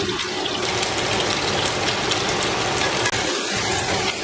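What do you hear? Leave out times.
Blanched oxtail pieces sizzling steadily as they sear in a hot nonstick frying pan, a dense crackling hiss.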